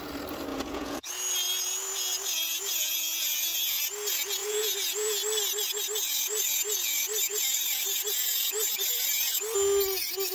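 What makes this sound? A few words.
power tools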